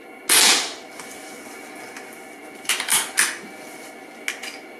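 Air Arms S510 Xtra .22 PCP air rifle firing one shot on low power: a single sharp report with a short ringing tail. About two and a half seconds later come three quick clicks as the side lever is worked to cock the rifle and index the magazine, then a light click near the end.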